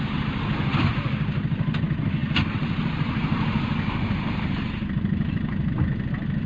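Hyster forklift's engine idling steadily, with two sharp knocks about one and a half and two and a half seconds in.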